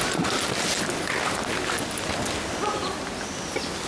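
Footsteps going down a steep dirt and rock trail: irregular scuffs and knocks, strongest in the first second and a half and then fading.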